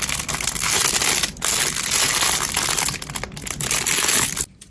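Thin clear plastic bag crinkling as fingers pinch and pick at its sealed edge to open it, stopping briefly near the end.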